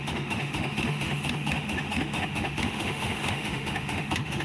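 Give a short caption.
A small boat's engine running steadily at idle, with an even, unchanging beat.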